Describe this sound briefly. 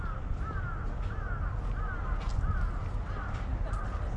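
Crows cawing over and over.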